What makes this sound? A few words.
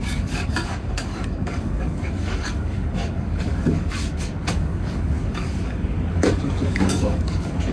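spatula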